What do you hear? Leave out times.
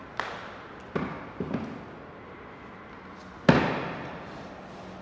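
A small wooden cabinet knocking and thudding on a stone floor in a large echoing hall: a few separate knocks.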